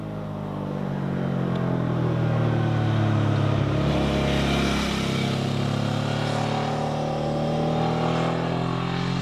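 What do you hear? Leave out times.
Suzuki V-Strom 650 XT's 645 cc V-twin engine running as the motorcycle is ridden through bends.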